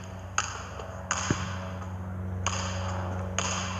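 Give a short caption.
A basketball bouncing on a paved outdoor court, a couple of dull thuds, over a steady low hum and repeated bursts of hiss that start and stop abruptly.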